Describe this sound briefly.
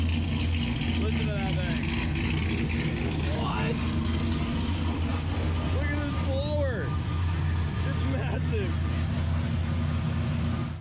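Dodge Challenger Hellcat's 6.2-liter Hemi V8.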